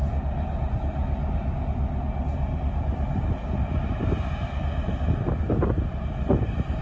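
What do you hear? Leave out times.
Low, steady rumble of the car ferry Ulysses's engines as it pulls away from its berth.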